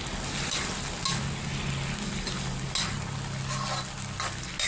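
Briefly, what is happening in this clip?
Metal ladle scraping and knocking against a wok while stirring a thick minced-pork and tomato sauce, over a steady frying sizzle. A dozen or so sharp clinks come at irregular intervals.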